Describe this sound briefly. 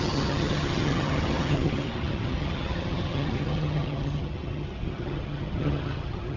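Semi truck's diesel engine running out of sight as the tractor-trailer maneuvers to back into a parking spot.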